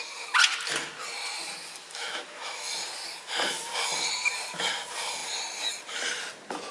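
A person sliding and shuffling down a dry fibreglass water-slide tube: body and clothing rubbing, scuffing and bumping against the slide, with hard breathing from the effort. A sharp knock about half a second in is the loudest sound.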